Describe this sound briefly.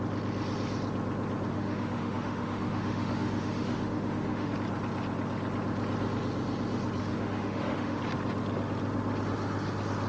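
Boat engine running steadily: a constant low drone made of several steady tones.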